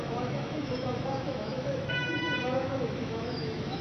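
Indistinct voices talking in the background, with one short vehicle-horn honk of under a second about two seconds in.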